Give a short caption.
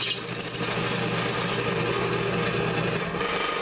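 Drill press motor starting up and running steadily, with three spells of a bit cutting metal as bolt holes are drilled to mount the sprocket to the mini bike wheel.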